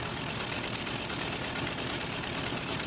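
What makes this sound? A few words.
aircraft engine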